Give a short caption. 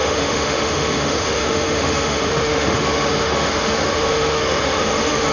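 Tractor-driven maize grinding and big-bag filling machine running at a steady pace, milling wet maize grain (CCM) and pressing it into big bags, with the tractor engine running under load. A steady hum carries a constant whine.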